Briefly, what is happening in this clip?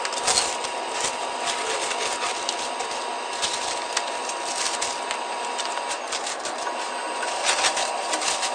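Scattered light clicks and crackles over a faint steady hum.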